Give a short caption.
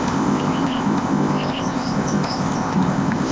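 Water swishing and lapping along an inflatable kayak's hull as it is paddled across calm water, with faint short high chirps scattered through.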